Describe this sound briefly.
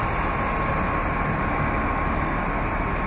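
Steady hum and rush of air from a running 2014 Jeep Cherokee Trailhawk.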